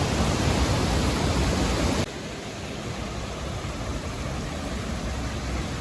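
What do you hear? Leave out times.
Mountain creek water rushing, a steady dense hiss.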